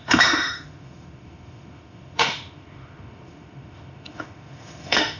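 Stainless steel pressure cooker: a brief hiss of steam as the whistle weight is lifted off the vent, then a few sharp metal clicks as the lid is handled.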